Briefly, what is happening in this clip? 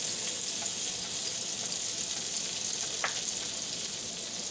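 Butter melting and sizzling in hot olive oil in a stainless steel skillet: a steady hiss as the butter foams.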